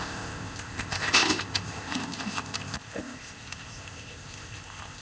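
Hand-milking a cow: milk squirting in streams into a steel pail full of froth, with small metallic clinks and one brief louder splashing rustle about one and a half seconds in, over a low steady hum.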